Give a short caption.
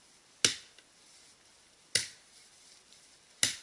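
Axe chopping into the felling cut of a standing conifer trunk.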